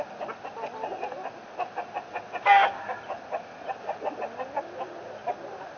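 Backyard chickens clucking continuously in short repeated calls, with one louder, drawn-out squawk about three seconds in.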